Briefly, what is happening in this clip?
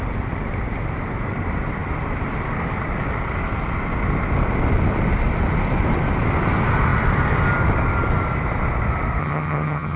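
City road traffic running steadily.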